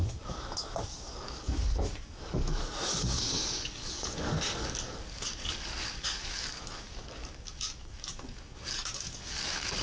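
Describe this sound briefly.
Scattered light metallic clicks and clinks of small engine parts and tools being picked up and set down, over a steady faint hiss.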